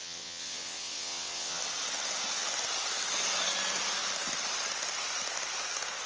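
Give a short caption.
KATO N-gauge E4 series 'Max Toki' eight-car model shinkansen running on canted TOMIX track: a steady hissing rattle of its wheels on the rails.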